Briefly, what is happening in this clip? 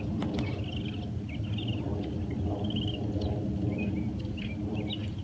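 Small birds chirping and twittering over a steady low rumble.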